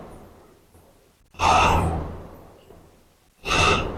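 A man's forceful breaths out during cable rope triceps pushdowns: two breaths, one about one and a half seconds in that fades over about a second, and another near the end, with near silence between them.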